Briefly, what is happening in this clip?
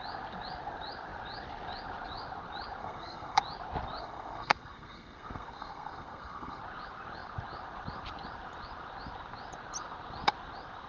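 Outdoor forest ambience.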